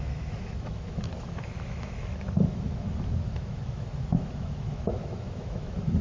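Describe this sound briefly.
Distant fireworks going off now and then, about five separate bangs: dull booms and a couple of sharper pops, over a steady background hum.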